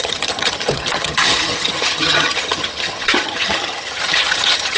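Walnuts in their shells clicking against each other and dry leaves and gravel rustling as gloved hands gather them up, with a few sharp clicks; the loudest comes just after three seconds in.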